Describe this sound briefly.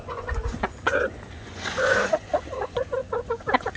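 Backyard hens clucking and calling to one another, a run of short rising-and-falling calls.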